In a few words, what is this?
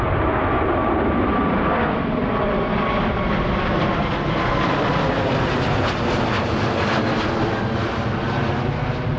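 jet airliner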